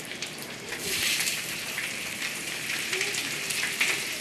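Slices of boiled beef tongue sizzling and crackling in melted butter in a hot cast iron skillet as they are laid into the pan. The sizzle gets louder about a second in.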